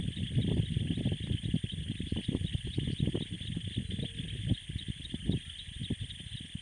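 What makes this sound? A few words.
insects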